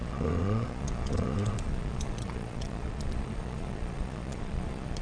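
Light, irregular metallic clicks and clinks of a two-piece metal disentanglement puzzle being turned and worked between the fingers. A short, low murmur of a voice comes in the first two seconds.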